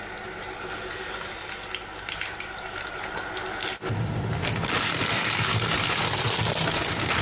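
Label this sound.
plastic packaging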